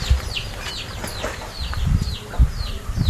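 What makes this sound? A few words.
bird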